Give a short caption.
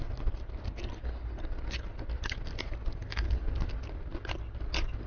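Close-miked chewing and crunching of fried salted fish and rice eaten by hand, with many sharp, irregular mouth clicks and smacks.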